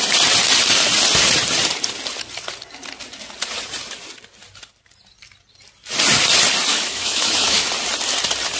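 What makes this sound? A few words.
dry leaves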